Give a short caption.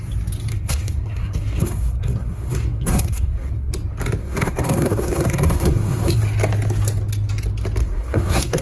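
Cardboard shipping box being handled and opened by hand: scraping, rustling and tapping of the cardboard and its flaps.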